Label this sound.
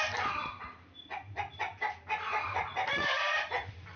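rooster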